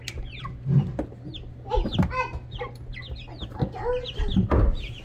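Baby chicks peeping over and over, a stream of short high peeps that each fall in pitch. A sharp thump about four and a half seconds in is the loudest sound.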